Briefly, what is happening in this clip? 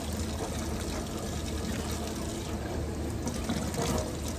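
Water running from a faucet into a stainless-steel sink as someone washes her face under it, with a few sharp knocks.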